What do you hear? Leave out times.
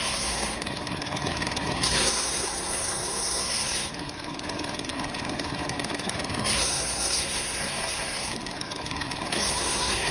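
Benchtop Ryobi belt sander running, its abrasive belt grinding the edges of plywood pieces.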